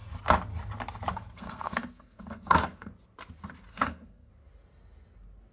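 Handling noise from unboxing: rustling and sharp clicks as small plastic mount parts are lifted out of a moulded packaging tray, with three louder clicks. The clicking stops about four seconds in.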